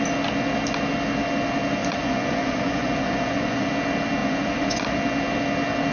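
A few faint, sparse clicks of a computer keyboard or mouse, over a steady background hum.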